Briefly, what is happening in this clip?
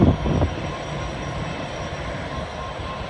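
82 class diesel-electric locomotives idling: a steady drone with a faint constant whine.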